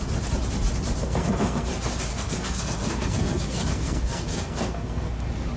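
Paint being scrubbed onto a stretched canvas in quick, repeated rubbing strokes, stopping about a second before the end.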